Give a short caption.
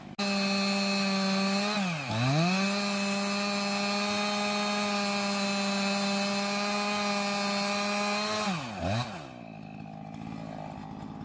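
Two-stroke chainsaw running at full throttle in a felling cut at the base of a pine.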